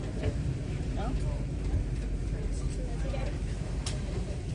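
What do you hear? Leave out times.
Steady low rumble of wind and the moving ferry on the open deck, with faint voices of other passengers in the background.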